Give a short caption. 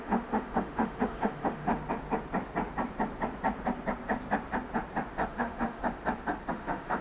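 LMS Princess Coronation class Pacific steam locomotive 46233 Duchess of Sutherland working under steam.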